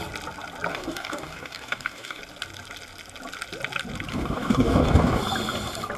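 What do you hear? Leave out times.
Scuba regulator exhaust bubbles, heard underwater.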